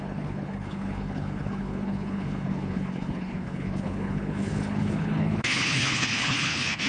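Drukair ATR 42 turboprop: a steady low engine and propeller drone that grows slowly louder as the aircraft comes in. About five seconds in it cuts suddenly to a loud, even rushing roar of the engines as the plane rolls along the runway.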